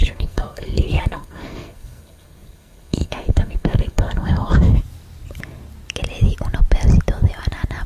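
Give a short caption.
A woman whispering in Spanish, in short phrases with pauses.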